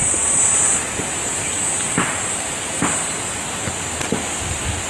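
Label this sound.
insects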